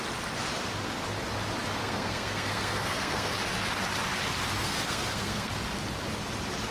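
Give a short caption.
Motor yachts cruising past under engine power, a low steady engine hum over the wash of choppy river water and wind.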